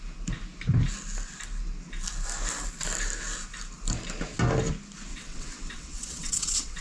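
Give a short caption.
Hand-turned spiral potato cutter being twisted through a raw potato: faint, irregular crunching and scraping of the blade in the potato, with two louder soft knocks.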